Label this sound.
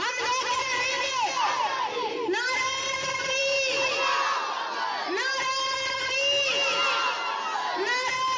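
shouting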